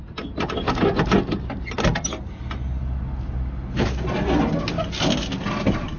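A quick run of metal clicks and clanks as the hood latch on an old dump truck is worked free by hand. About four seconds in comes a creaking, scraping stretch lasting about two seconds as the hood swings up.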